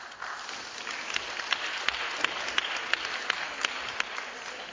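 Audience applause breaks out and quickly swells into a dense patter. From about a second in, a few single claps stand out from it in an even beat, about three a second.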